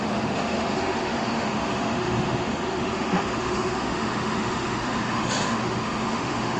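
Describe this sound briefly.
JCB 214 backhoe loader's diesel engine running steadily under hydraulic load while the bucket pries a rotted tree stump out of the ground.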